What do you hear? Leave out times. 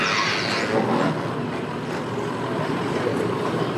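A vehicle engine running steadily while a boat trailer is hauled up a wet launch ramp.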